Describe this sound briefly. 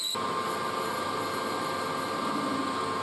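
Lathes running and turning workpieces, heard as a string of short clips that change abruptly at each cut.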